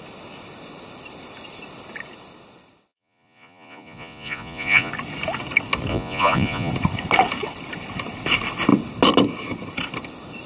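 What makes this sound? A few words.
canoe paddle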